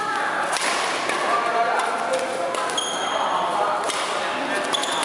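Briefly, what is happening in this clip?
Badminton doubles rally.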